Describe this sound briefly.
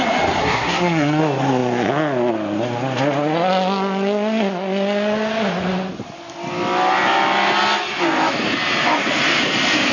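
Rally car engines at full throttle, one pass after another: the engine pitch climbs through each gear and drops sharply at each shift or lift, with brief breaks where separate passes are cut together. The cars include a Ford Fiesta rally car, a BMW E30 and a Citroën C2.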